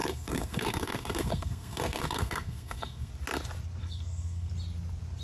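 Plastic bag of sand crinkling and rustling in a quick run of sharp crackles as it is sliced and pulled open with a knife, stopping about three and a half seconds in.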